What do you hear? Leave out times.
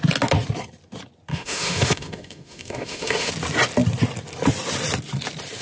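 Opening a cardboard shipping box by hand: packing tape slit with a utility knife and torn, cardboard flaps scraped and knocked, with many small clicks and rustles.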